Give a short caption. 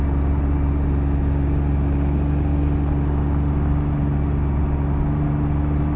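Can-Am Ryker three-wheeler's engine running at a steady cruising speed, a constant drone with no revving, under a steady rush of wind and road noise.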